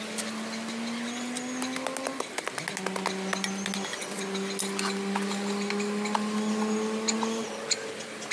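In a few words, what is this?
hand tool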